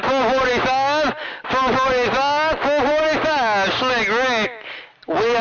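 A person talking over a radio receiver, words not clearly made out, with short pauses about a second in and again near the end.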